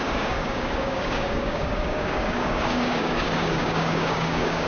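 Steady rush of wind and surf with the drone of a Viking sportfish yacht's diesel engines as it runs in through the inlet. A low hum holds steady over the second half.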